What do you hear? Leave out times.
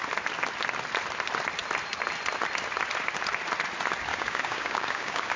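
Audience applauding steadily.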